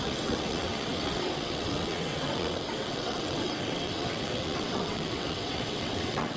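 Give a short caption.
GWR Castle class steam locomotive No. 5043 standing at rest, giving off a steady hiss of steam.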